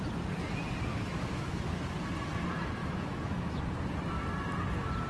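Steady low rumble of city traffic and wind on the microphone, with a few faint, short high chirps from a flock of house sparrows.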